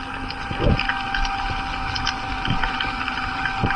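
Underwater sound picked up through a camera housing on a dive: a faint steady hum with scattered small clicks and crackles, and a few soft low thumps.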